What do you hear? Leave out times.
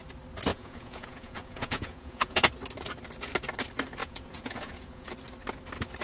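Plastic casing parts of a laser printer clicking, knocking and rattling as they are handled and fitted by hand.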